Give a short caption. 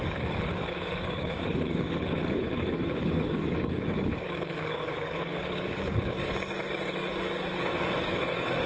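Multirotor drone's electric motors and propellers heard from its own onboard camera.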